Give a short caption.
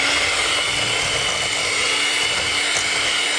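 Electric hand mixer running steadily at an even pitch, its beaters whirring in a stainless steel bowl as an egg yolk is beaten into the creamed butter-and-sugar cookie batter.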